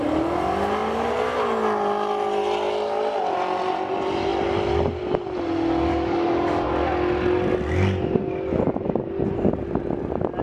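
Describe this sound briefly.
Car engines revving and accelerating hard, the engine note climbing and dropping several times.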